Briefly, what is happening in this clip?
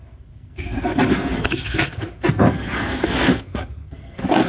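Two quick runs of sharp clicks.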